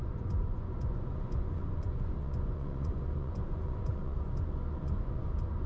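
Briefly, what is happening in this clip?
Car driving at steady highway speed: an even low rumble of tyre and engine noise.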